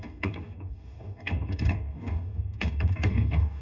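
Steel adjustable wrench clicking and tapping against the brass nuts of a flexible gas connector and gas valve as it is fitted and worked on the fitting: a run of irregular sharp metallic clicks over a low rumble.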